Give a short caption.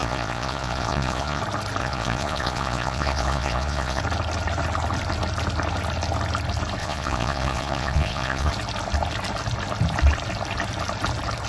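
Ginataang manok, chicken and liver in coconut-milk sauce, simmering in a wok: a steady bubbling.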